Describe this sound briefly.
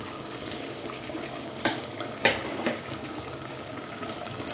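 Chicken masala gravy simmering in an open pressure cooker on the stove, a steady bubbling hiss.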